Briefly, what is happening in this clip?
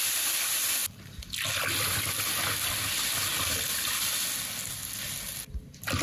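Tomato juice poured from a glass jar into a cast-iron kazan in several separate pours, the first the loudest, splashing and gurgling as it fills the pot.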